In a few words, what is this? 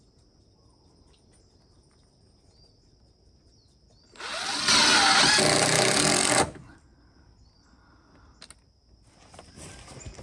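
power tool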